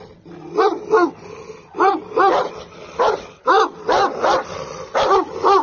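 Large dog barking over and over, about ten short barks, many of them in quick pairs.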